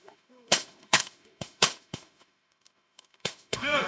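Rifle fire: about six sharp shots at uneven spacing over roughly three seconds.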